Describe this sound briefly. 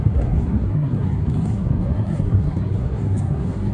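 Baby monkeys eating banana: faint small clicks and smacks of chewing over a steady low hum.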